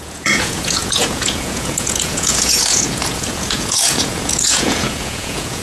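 Close-miked eating sounds: a run of crisp crunches and wet chewing that starts suddenly about half a second in, with the loudest crunches about four seconds in.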